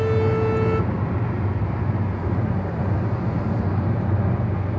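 Road and engine noise inside a moving car on a highway, a steady low rumble. A vehicle horn sounds one flat note for about a second at the start.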